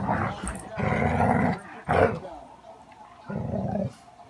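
Two dogs play-fighting, growling in four rough bursts of up to about a second each, one of them short and sharp about two seconds in.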